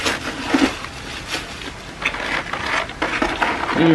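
Light, scattered crinkles and taps of a foam takeout clamshell and plastic fork being handled while eating. A brief voiced sound comes near the end.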